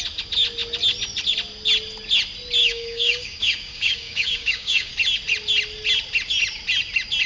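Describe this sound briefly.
A chorus of wild birds chirping rapidly and without pause, with a steady high-pitched tone underneath.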